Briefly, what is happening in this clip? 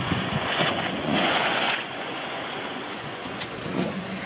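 Water rushing and splashing on a wide wave-shaped water slide, with wind buffeting the microphone.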